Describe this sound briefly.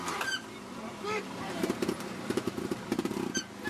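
Trials motorcycle engine blipped and revved in repeated short bursts while picking over rocks.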